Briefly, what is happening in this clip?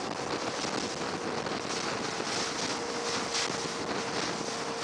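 Speedboat engine running at high speed while towing, under heavy wind buffeting on the microphone and the rush of the boat's wake.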